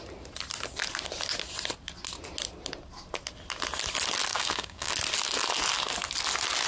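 Clear plastic packaging crinkling in handling: the sleeve of bagged diamond-painting drills and the canvas's wrapping. It comes as a run of sharp crackles, busier in the second half.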